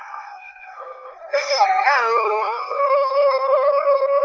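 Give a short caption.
Catahoula Leopard Dog howling.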